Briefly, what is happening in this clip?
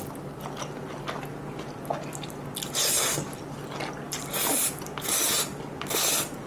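Close-miked eating of jajangmyeon noodles.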